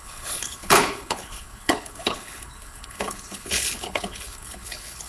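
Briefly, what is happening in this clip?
Scattered metallic clinks, taps and knocks from hands working on a small dirt bike's metal frame and add-on exhaust pipe.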